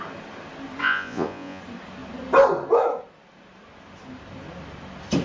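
American Bully puppy barking: a few short, sharp barks, with the loudest pair near the middle and another pair near the end.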